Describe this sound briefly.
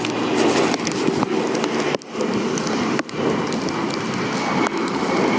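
Jet airliner engines running with a faint high whine, their noise swelling louder, mixed with the hiss of heavy rain and wind. The sound is broken by many brief crackling cutouts.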